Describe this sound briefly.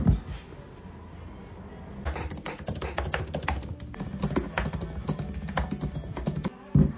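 Fast typing on a slim computer keyboard: rapid, soft key clicks that come in runs.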